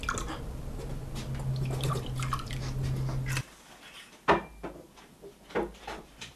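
Liquid being poured and crystal tumblers handled on a wooden shelf, with small clinks and taps over a low steady hum. The hum cuts off almost three and a half seconds in, leaving a few soft separate knocks of objects being handled on a table.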